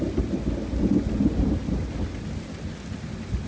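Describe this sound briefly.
Thunder rumbling.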